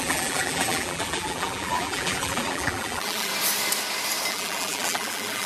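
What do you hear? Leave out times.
Steel rolling-mill machinery running: a steady, loud mechanical rumble from the powered roller conveyor and mill drive as hot steel bars are fed along the rollers.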